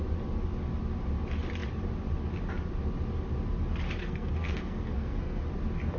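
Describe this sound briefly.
Metal spoons scraping against each other and the mixing bowl as sticky biscuit dough is scooped and pushed off onto a parchment-lined pan: a handful of brief scrapes spread through, over a steady low hum.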